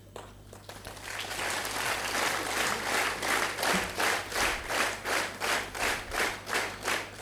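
Audience applauding in an auditorium: clapping builds from about half a second in and settles into an even rhythm of about four claps a second.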